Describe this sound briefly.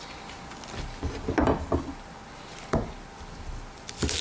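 Pork-belly and scallion skewers sizzling over charcoal on a small grill.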